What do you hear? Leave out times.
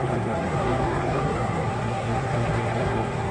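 Simplicity Legacy 4x4 garden tractor's Kohler 27 horsepower V-twin gas engine running steadily, with a steady whine above the engine note.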